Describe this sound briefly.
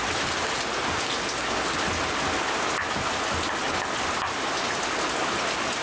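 Steady rain falling, an even hiss of many drops with no let-up.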